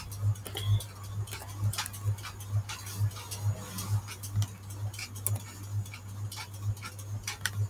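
A steady low ticking, about two ticks a second, with scattered light computer keyboard and mouse clicks as a number is typed.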